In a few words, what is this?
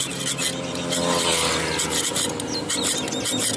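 file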